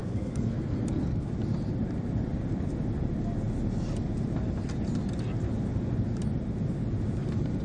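Steady low rumble of engine and airflow noise inside the cabin of an Airbus A330-300 airliner on its descent.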